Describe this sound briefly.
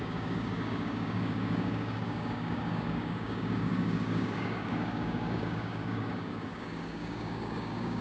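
Engine of a 36-foot Coast Guard motor lifeboat running steadily under way, a constant low hum, mixed with wind and the rush of choppy water against the hull.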